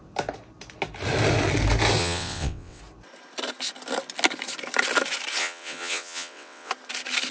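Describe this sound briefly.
Wrapping rustling, crinkling and tearing in bursts, with many small crackles.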